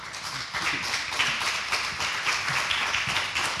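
Audience applause, a dense patter of claps that builds over the first second and then holds steady.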